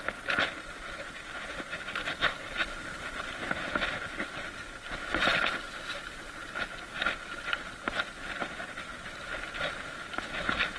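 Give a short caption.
Mountain bike riding over a bumpy dirt forest trail, recorded on a chest-mounted action camera: a steady rolling noise with frequent short rattles and knocks as the bike jolts over the ground.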